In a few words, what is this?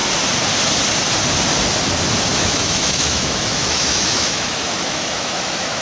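ocean waves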